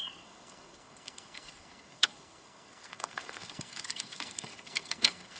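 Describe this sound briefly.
Dry branches clicking and knocking against each other as they are handled.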